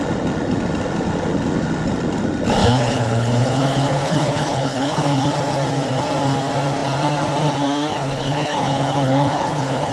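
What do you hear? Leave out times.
Gasoline chainsaw running under load while cutting into a huge log. Its engine note repeatedly sags and recovers as the chain bites into the wood.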